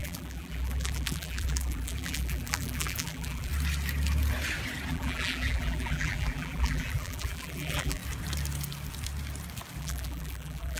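Ride on a moving chairlift: a low rumble of wind on the phone microphone with scattered light clicks, and for a few seconds around the middle a louder whirring rattle as the chair passes under a lift tower, where the haul rope runs over the tower's sheave wheels.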